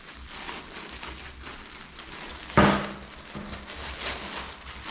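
Clear plastic packaging bag crinkling and rustling irregularly as a new snowboard binding is unwrapped from it, with one sudden loud crackle just under three seconds in.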